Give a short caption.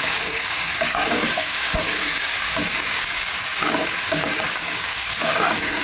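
Pieces of lechon (roast pork) sizzling in hot oil in a pot, a steady frying hiss, with the irregular scrapes and knocks of a metal spoon stirring them against the pot.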